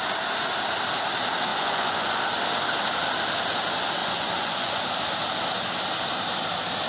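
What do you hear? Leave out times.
Tractor engine under load driving a tractor-mounted sugarcane harvester attachment as it cuts cane.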